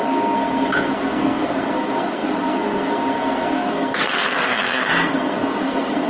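Electric arc welding: the arc is struck for about a second, a loud burst of arc noise, as a short weld joins a steel washer to a steel rebar rod. A steady machine hum runs underneath.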